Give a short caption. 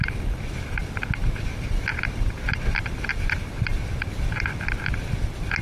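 A horse walking along a trail of dry fallen leaves: a steady, irregular run of sharp clicks and crunches from its footfalls, in small clusters.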